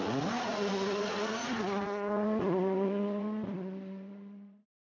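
Volkswagen Polo R WRC rally car's 1.6-litre turbocharged four-cylinder engine accelerating hard out of a corner, revs climbing, with two brief dips at gear changes. It fades as the car pulls away, and the sound cuts off just before five seconds in.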